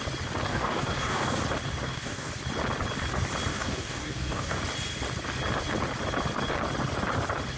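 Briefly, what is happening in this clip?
Steady drone of a boat engine, with wind gusting on the microphone.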